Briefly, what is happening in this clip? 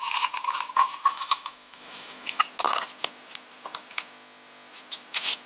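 Paper rustling, crinkling and tearing as handmade paper blind bags are handled, squeezed and opened.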